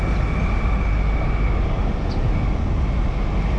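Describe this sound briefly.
Car driving along a road: steady engine and road noise.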